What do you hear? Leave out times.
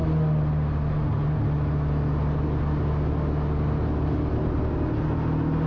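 Ford Escort XR3 race car's CVH four-cylinder engine running hard, heard from inside the cabin. The engine note holds high and steps down and rises again several times as the car shifts gear and comes on and off the throttle.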